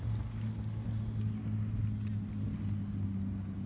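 An engine running at a steady speed, a constant low drone, with wind noise on the microphone.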